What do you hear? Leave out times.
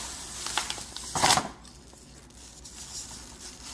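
Soft rustling and crinkling in several short stretches as a bag of silicon carbide grit is handled and the grit is worked onto wet J-B Weld epoxy on a pistol grip and pressed in by hand.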